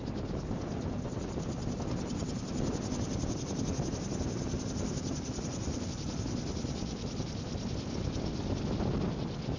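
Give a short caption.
Strong wind buffeting the microphone, a loud, steady low rumble, while the wind-turbine-driven tricycle rolls along on asphalt.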